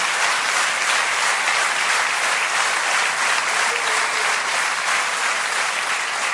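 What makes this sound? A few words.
audience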